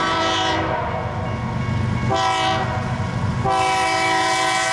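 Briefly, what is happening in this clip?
Grade-crossing bell ringing steadily.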